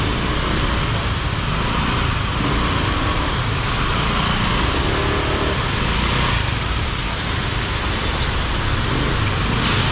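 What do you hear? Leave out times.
Steady city traffic heard from a motorbike riding among cars, buses and trucks: a constant low rumble of engines and road noise.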